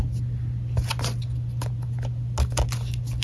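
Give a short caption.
Shrink-wrapped Blu-ray case handled and turned over in the hands: scattered crinkles and clicks from the plastic wrap and case.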